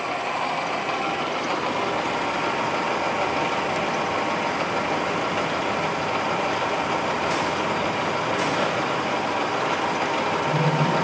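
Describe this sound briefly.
Fryer MB-15 CNC vertical mill running a program, a steady mechanical running noise.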